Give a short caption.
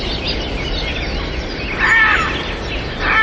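Wild birds calling and chirping over a steady outdoor background, opening with a fast run of repeated harsh calls and later scattered chirps and whistles.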